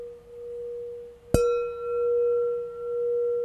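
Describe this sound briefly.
Metal singing bowl ringing one low tone with a slow, regular wobble.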